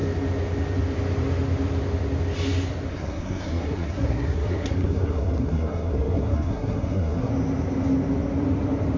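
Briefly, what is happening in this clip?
Mercedes-Benz OM 926 LA inline six-cylinder Euro V diesel engine of a city bus running with a steady drone.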